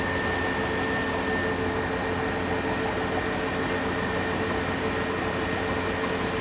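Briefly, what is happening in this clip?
Steady whoosh and hum of running fan machinery, with a few constant tones over an even noise.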